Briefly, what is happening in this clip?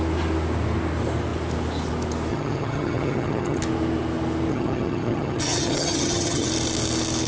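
Stick (SMAW) arc welding with 3/32-inch 7018 electrodes on steel.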